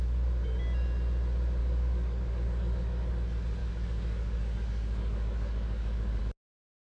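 Ford Shelby GT350's 5.2-litre flat-plane-crank V8 idling steadily, a deep even rumble, which cuts off abruptly near the end.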